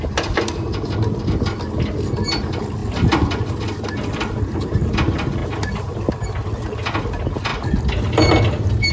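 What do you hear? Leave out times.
Hand-cranked cable winch of a small pontoon ferry being worked to pull the ferry across the river, with a regular clicking from the winch and occasional louder clunks.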